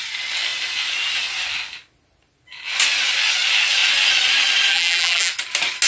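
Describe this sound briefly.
Two Lego Technic XL motors driving a model truck through its plastic four-speed gearbox, a steady gear whir.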